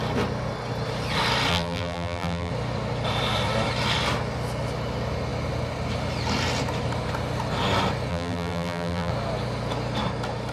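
Engine of a heavy work machine running steadily, with a hiss that comes and goes in short bursts every second or two.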